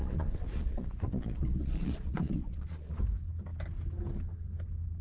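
Knocks and clatter of a boat hook and anchor rope being handled against the side of a small boat, scattered through the first few seconds, over a steady low rumble.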